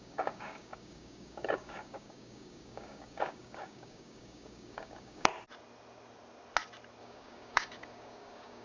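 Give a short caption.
Small kitchen knife tapping on a plastic cutting board while dicing a jalapeño: irregular light taps.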